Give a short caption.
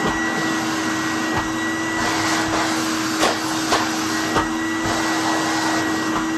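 1991 Numatic Henry HVR200 cylinder vacuum cleaner running steadily, a constant motor hum with a fainter high whine over the rush of air, as its floor tool is pushed over carpet.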